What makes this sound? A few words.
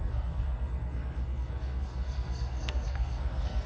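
bird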